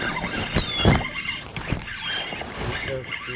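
Close handling noise from an angler fighting a hooked fish with a spinning rod in a canoe: his arm and clothing rub against the microphone, with irregular knocks and a couple of heavier thumps about a second in. A short high falling whistle repeats about three times.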